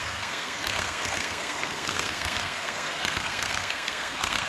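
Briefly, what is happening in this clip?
HO-scale model trains rolling past on KATO Unitrack: a steady rattling hiss of metal wheels on the rails, with fast, dense clicking.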